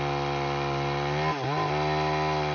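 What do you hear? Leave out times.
Small two-stroke gas chainsaw running at full throttle while cutting through an oak log.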